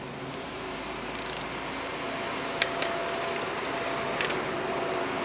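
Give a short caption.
Ratchet of a torque wrench clicking in short runs, with a few single metallic clicks, as glow plugs are tightened in a diesel cylinder head.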